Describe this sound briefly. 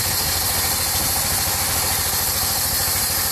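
Sawmill log saw and its drive engine running steadily while the blade cuts lengthwise through a mahogany log. The engine drones low under a high hiss from the cut, and the hiss grows and fades several times as the log is fed.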